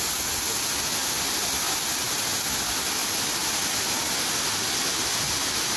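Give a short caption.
Waterfall and fast river water rushing, a steady, even wash of water noise with no breaks.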